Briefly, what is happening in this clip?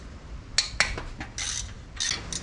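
Hand ratchet clicking in a dozen or so short, irregular strokes, with light metal-on-metal clinks, as exhaust manifold bolts are backed out; the bolts turn freely and are not seized.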